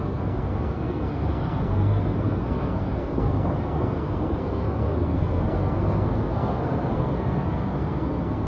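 Busy outdoor street ambience: a steady wash of background voices from passers-by mixed with traffic noise.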